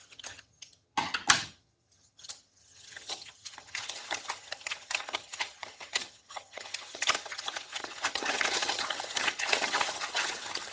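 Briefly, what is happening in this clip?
Plastic piping bags full of sprinkles and beads crinkling and rustling as they are handled and squeezed out, in several bouts with quiet gaps between.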